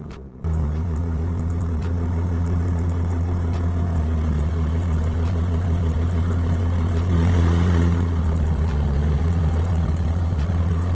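Toyota Supra A90's tuned B58 straight-six with a big single turbo, idling steadily through a titanium cat-back exhaust, with a slight swell about seven and a half seconds in.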